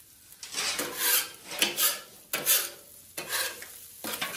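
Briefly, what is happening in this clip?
Metal spatulas scraping and turning corn kernels on a steel Blackstone flat-top griddle, in repeated irregular strokes with sizzling between them, ending with the corn scooped off the griddle into a foil pan.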